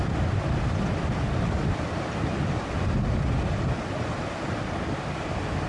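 Shallow river running over stones in a steady rush, with wind on the microphone adding low rumbling swells now and then, strongest about two and a half seconds in.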